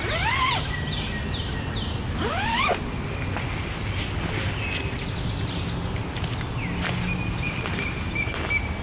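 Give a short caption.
Several wild songbirds singing in woodland: series of short, high, falling notes repeated quickly, a couple of long held whistles, and two rising swept calls, over a steady low background hiss.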